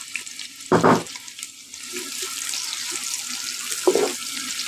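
Sliced onions frying in hot ghee in a wok, sizzling with a steady hiss that settles in from about two seconds in, while a wooden spatula stirs and scrapes them. A couple of sharp knocks come in the first second or so as the onions go into the pan.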